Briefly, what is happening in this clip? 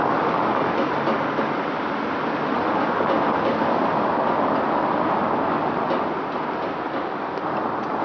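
A train rolling past.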